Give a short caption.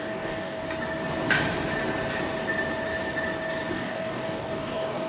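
J channel roll forming machine running, its roller stations forming metal strip, with a steady hum and one constant whine.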